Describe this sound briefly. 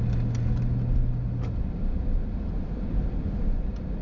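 Car engine and tyre noise on wet pavement, heard from inside the car while driving.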